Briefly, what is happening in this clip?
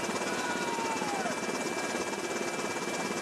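UH-60 Black Hawk helicopter running steadily.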